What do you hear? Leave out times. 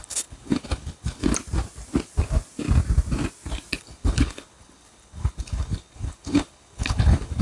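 Crunching and chewing of Oreo cookies.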